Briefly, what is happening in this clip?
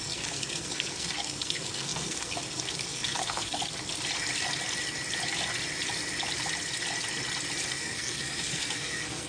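Kitchen faucet running steadily into a stainless steel sink, the stream splashing over a fish being rinsed and rubbed by hand.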